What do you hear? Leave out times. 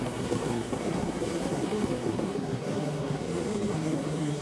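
Motorcycle engine at speed, heard on board.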